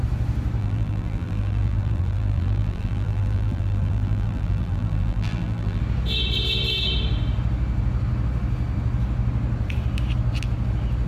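Steady low rumble of road traffic, with a short, high-pitched horn toot lasting about a second some five and a half seconds in, and a few light clicks near the end.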